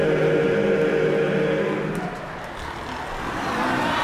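Men's a cappella barbershop chorus holding one steady chord that fades out about halfway through. Near the end, audience noise begins to rise.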